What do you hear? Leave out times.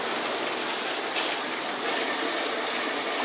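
Steady rushing noise of a hawker stall's gas burner flame under a pot of soup.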